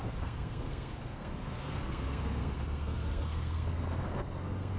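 Wind rushing over an action camera's microphone on a moving Yamaha FZ motorcycle, with the engine's steady low drone beneath, strongest in the middle.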